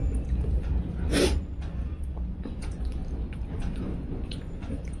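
Eating sounds: chewing, with soft squishing and faint clicks as fingers mix rice on a steel plate, over a steady low hum. A brief louder rush of breathy noise comes about one and a half seconds in.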